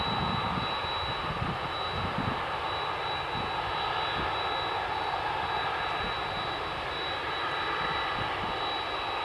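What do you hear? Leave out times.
Airliner engines running at a distance.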